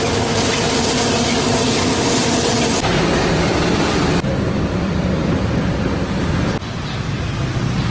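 Steady hissing roar of a flaming wok over a gas burner, with a steady hum under it, cutting off abruptly about three seconds in. Duller steady background noise follows, changing abruptly twice more.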